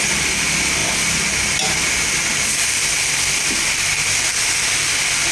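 A stainless steel pan of chopped elephant yam stem and green gram sizzling steadily on the stove while a metal spoon stirs it. The spoon clinks sharply against the pan once, about one and a half seconds in.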